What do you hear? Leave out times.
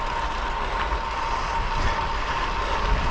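Fixed-gear bicycle being ridden: wind rumbling on the rider's microphone over tyre and road noise, with a faint steady whine.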